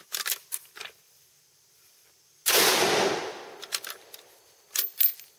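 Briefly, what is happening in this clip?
A 260 Ackley Improved bolt-action rifle firing one Cream of Wheat fireforming load.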